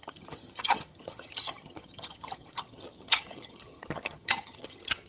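Close-up eating sounds: a metal spoon clinking and scraping against a glass bowl of soupy stew, with chewing. A scatter of short sharp clicks, the loudest a little past three seconds in.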